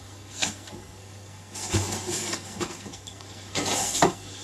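Packaging being handled: foam packing and plastic wrapping rustling and scraping, with a light click about half a second in and louder rustling bursts about one and a half and three and a half seconds in, over a faint steady hum.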